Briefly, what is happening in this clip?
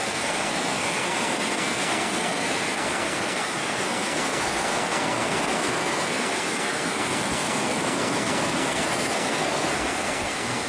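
Small sea waves breaking and washing up on a sandy beach.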